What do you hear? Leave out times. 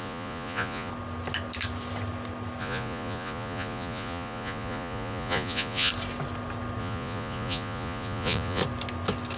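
Scattered small clicks and taps of metal tweezers against the plastic parts of an LG GU230 slider phone being dismantled.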